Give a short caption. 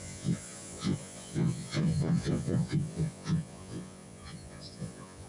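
Steam locomotive 23 1097, a DR class 23.10 two-cylinder 2-6-2, pulling a train away.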